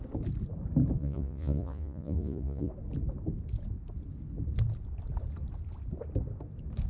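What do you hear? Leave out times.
Wind buffeting the microphone in a steady low rumble, with water lapping and slapping against a sit-on-top kayak's hull and many small scattered clicks and knocks.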